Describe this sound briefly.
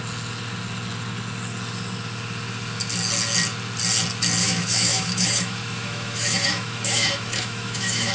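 Flexible-shaft rotary tool running with a steady hum.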